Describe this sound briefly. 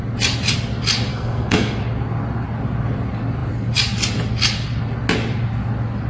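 A smartphone shaken by hand: sharp clicks in two short clusters, a few strikes each, as the phone is shaken to change the LED strip's colour. A steady low hum runs underneath.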